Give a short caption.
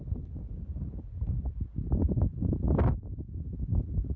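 Wind blowing across the microphone in uneven gusts, a low rumble that swells and drops.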